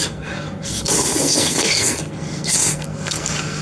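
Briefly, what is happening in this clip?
Close-miked slurping and chewing of tteokbokki with Chinese glass noodles.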